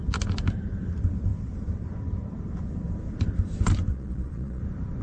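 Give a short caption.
Handling noise from a handheld OBD2 scan tablet: a few sharp clicks and taps.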